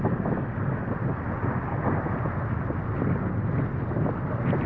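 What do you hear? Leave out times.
Steady wind buffeting the microphone, a low rumbling rush, over the wash of shallow sea water around rocks and kelp.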